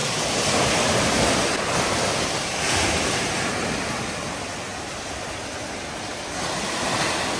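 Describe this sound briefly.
Sea surf washing onto a sandy beach, swelling and easing with each wave, with wind buffeting the microphone.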